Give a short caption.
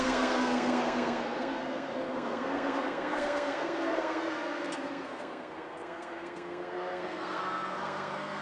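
V8 engines of Super 6000 stock race cars at speed.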